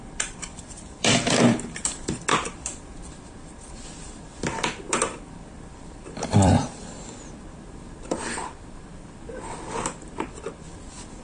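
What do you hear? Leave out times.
Scattered light plastic clicks and taps from handling a small wireless door contact sensor, its magnet piece moved against the sensor body.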